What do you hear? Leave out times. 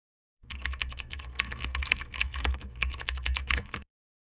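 Fast typing on a computer keyboard.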